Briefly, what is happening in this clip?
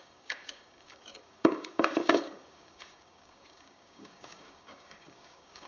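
Pliers and hands working at a Honda Civic's fuel-line quick-connector to release it: scattered small clicks and clatters.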